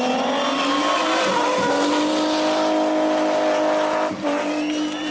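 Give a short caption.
BMW 3 Series (E36) race car engine held at high revs while the car slides sideways, rear tyres squealing. The revs dip.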